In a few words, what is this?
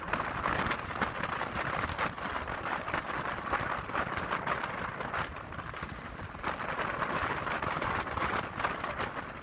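car wind noise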